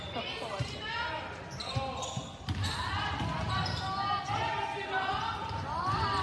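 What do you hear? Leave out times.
Basketball dribbled on a wooden sports-hall floor.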